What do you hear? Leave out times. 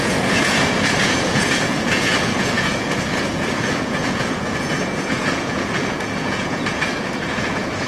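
Freight train boxcar wheels clicking rhythmically over rail joints as the cars roll past.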